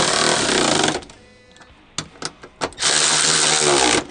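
Cordless electric ratchet driving tie-down bolts snug, in two runs: one stopping about a second in, the other starting about three seconds in and winding down near the end. A few light clicks fall in the pause between them.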